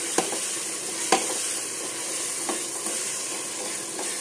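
Mutton keema and sliced onions sizzling in hot oil in an aluminium pressure cooker while being stirred with a spatula, which knocks against the pot three times. The sizzle cuts off just before the end.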